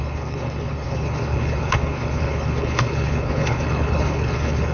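A steady low hum, with three light clicks about two, three and three and a half seconds in as a hand handles the chainsaw's bar and chain.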